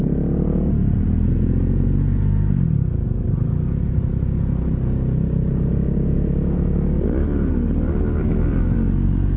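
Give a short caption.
Motorcycle engine running under way, heard from the rider's helmet over a steady low rumble.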